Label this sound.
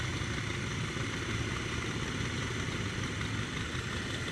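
motorcycle engine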